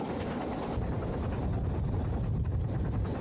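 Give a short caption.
Narrow-gauge steam train heard from an open carriage window while running: a loud, continuous, rapid clatter of the locomotive and carriages on the track.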